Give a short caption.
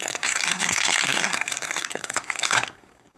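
Plastic and foil sweet wrappers crinkling in irregular bursts as packets are picked up and moved around by hand, with short quiet gaps between.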